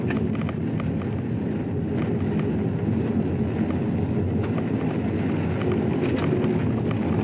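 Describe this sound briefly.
A steady, loud low rumble with faint scattered crackles over it.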